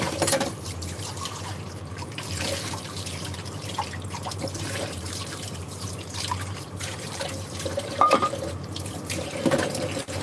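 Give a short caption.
Steady watery hiss over a low hum.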